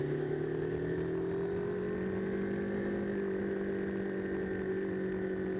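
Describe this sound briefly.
Sport motorcycle engine heard from onboard at track speed, its pitch rising and falling with the throttle through the corners in third gear.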